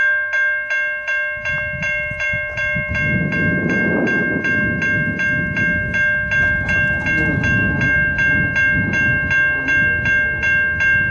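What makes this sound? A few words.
diesel locomotive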